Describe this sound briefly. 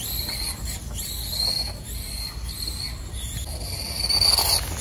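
Electric motors of 1/28-scale Mini-Z RC cars whining high as they lap the track, the pitch dipping and rising again and again with throttle and braking.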